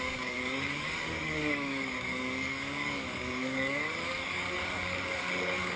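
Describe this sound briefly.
Kawasaki X2 stand-up jet ski's two-stroke twin engine running under way, its pitch dipping and climbing again several times as the throttle changes.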